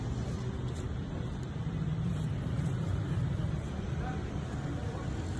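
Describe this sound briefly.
Steady street traffic noise, with vehicle engines running close by, and indistinct voices under it.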